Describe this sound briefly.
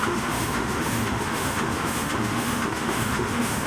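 Heidelberg GTO 46 sheet-fed offset printing press running, a steady mechanical clatter with an even, fast rhythm from its cycling mechanism.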